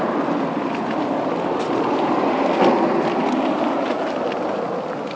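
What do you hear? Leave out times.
Cosatto Ooba pram's wheels rolling over tarmac and paving.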